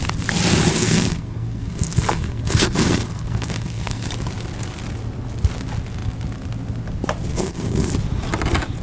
Sound effects > Natural elements and explosions
Spider web - stick - 2
Subject : Removing a spiderweb with a stick. Handheld Rode NT5 microphone with a WS8 Wind-cover. Date YMD : 2025 04 22 Location : Indoor inside a barn Gergueil France. Hardware : Tascam FR-AV2, Rode NT5 WS8 windcover. Weather : Processing : Trimmed and Normalized in Audacity. Maybe some Fade in/out.
FR-AV2, halloween, NT5, Rode, spider-web, spooky, Tascam, web, webbing